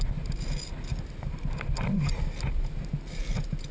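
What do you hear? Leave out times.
Via ferrata carabiners clinking and scraping along the steel safety cable, with irregular scuffs of hands and boots on limestone over a steady low rumble.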